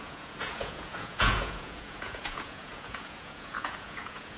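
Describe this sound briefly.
Hard ice being bitten and chewed: irregular sharp crunches and cracks.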